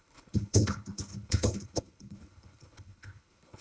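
Computer keyboard being typed on: a quick, faint run of key clicks that stops about halfway through.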